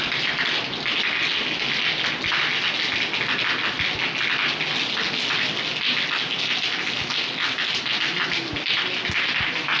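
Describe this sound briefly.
Heavy rain pouring onto a flooded paved courtyard.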